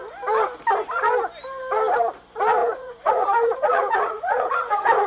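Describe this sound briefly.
A pack of bear hounds barking and baying nonstop, several voices overlapping.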